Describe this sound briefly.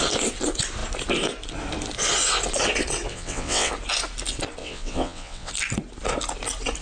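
Close-miked eating of braised turtle: chewing, biting and wet mouth sounds as meat is gnawed off small pieces of bone, with many small sharp clicks and smacks.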